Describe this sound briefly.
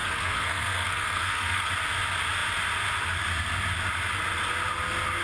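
Snowmobile engine running hard at high revs, with a steady rush of noise.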